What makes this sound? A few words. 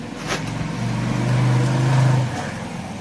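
vehicle engine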